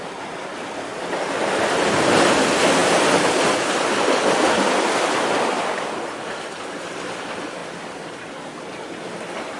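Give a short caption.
Sea waves washing in against a breakwater of concrete tetrapods: a hushing wash that swells and ebbs in about four slow surges.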